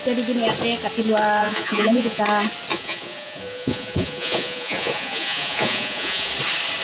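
Steel ladle stirring and scraping ground masala frying in oil in an iron kadai, with clicks and knocks against the pan. About three and a half seconds in, chopped tomatoes are tipped into the hot oil and the sizzling grows louder as they are stirred in.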